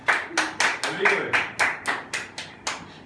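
Hands clapping in a steady rhythm, about four claps a second, for a little over three seconds, with voices faint underneath.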